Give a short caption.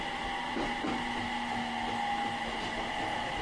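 Running sound inside a 701 series electric train as it slows: the traction motor and inverter whine falls steadily in pitch, and the wheels give single clacks over rail joints that come farther and farther apart.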